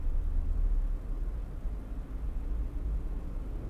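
Steady low hum with faint background noise, no other distinct sound.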